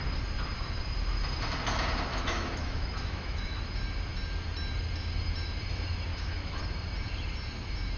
Niehler Hafen, Köln - container terminal ambience
evening hours at the container terminal Köln Niehl harbour, Westkai, container crane at work, loading and unloading of trucks
(Sony PCM D50, DPA4060)
Cologne, Germany